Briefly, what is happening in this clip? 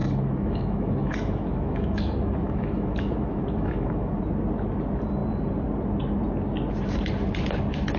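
Close-up chewing and mouth sounds of a person eating a soft, chewy matcha mochi: small scattered wet clicks over a steady low hum.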